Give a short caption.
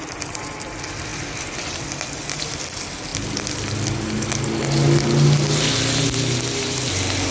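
Beef short ribs frying in a little oil in an enamelled pot.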